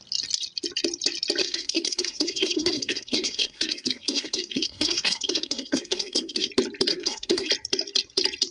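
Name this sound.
pouring water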